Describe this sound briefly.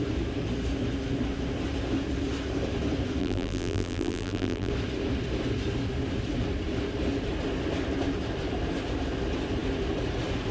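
A train running along the track, heard from on board: a steady, loud rumble of wheels on rails.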